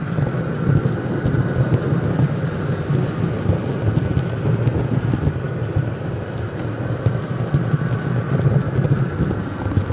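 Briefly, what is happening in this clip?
Model train running on its track, heard from a camera wagon riding in the train: a steady rumble with dense, rapid rattling of wheels on the rails.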